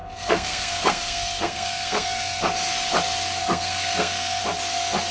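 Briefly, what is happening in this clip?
C56 steam locomotive pulling away and picking up speed.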